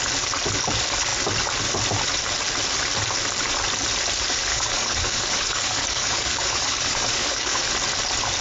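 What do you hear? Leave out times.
Flour-coated chicken pieces deep-frying in hot oil: a steady sizzle with small scattered crackling pops.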